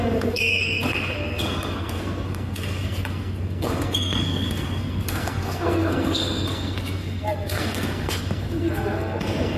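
Badminton doubles rally indoors: sharp racket hits on the shuttlecock about once a second, with shoes squeaking on the court floor and players' voices. A steady low hum runs underneath.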